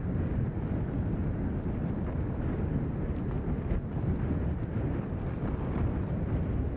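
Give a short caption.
Steady low rumble of wind on the microphone, with faint scattered crackles.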